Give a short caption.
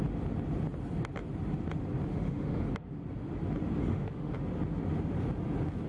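Airliner cabin noise during the descent to landing.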